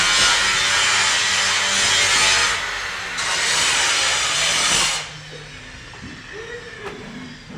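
Hand tool scraping and carving into a gypsum plaster cornice: a steady scrape that dips briefly about two and a half seconds in and stops about four and a half seconds in. A single sharp knock near the end.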